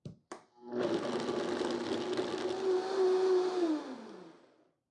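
Two short clicks as the lid goes onto the blender jar, then a countertop blender runs at a steady speed for about three seconds, blending roasted diced apple with kombucha. Its motor pitch falls away as it winds down near the end.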